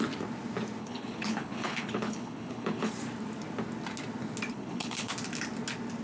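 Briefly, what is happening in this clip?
Boiled crawfish being cracked and peeled by hand close to the microphone: scattered sharp cracks and clicks of shell breaking.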